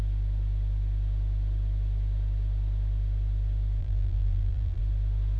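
A pair of Audiomobile EVO 10-inch shallow-mount subwoofers in an under-seat box plays a steady 100 Hz test tone at about 125 dB, heard inside the truck cab. The tone holds at an even level throughout.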